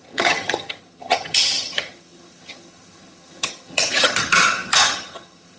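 Plastic clicks and scraping as the clear bin of a Dyson Micro 1.5kg cordless vacuum is slid back onto the cyclone and snapped into place, in several short groups, with two sharp clicks near the end.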